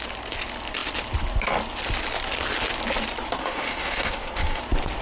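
Plastic packaging crinkling and rustling as an item is handled and unwrapped, with a couple of short low knocks near the end.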